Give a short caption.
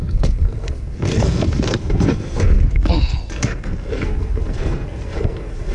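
Wind buffeting the microphone, with scattered knocks and rustles of plastic boxes, a cooler and bags being handled and lifted out of a car's cargo area.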